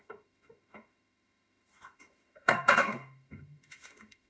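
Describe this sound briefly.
Kitchenware being handled on a granite worktop: a run of light clinks and knocks.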